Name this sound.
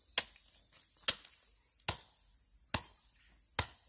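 hoe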